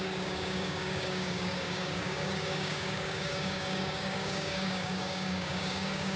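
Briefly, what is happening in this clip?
Claas forage harvester running steadily while it chops hay and blows it into a truck: a constant, even machine drone with a steady hum.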